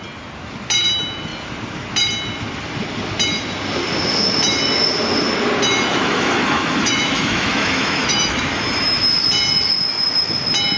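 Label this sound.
level crossing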